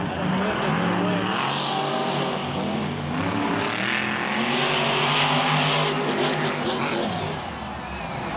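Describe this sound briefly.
Monster truck engines, supercharged V8s, running with a steady drone.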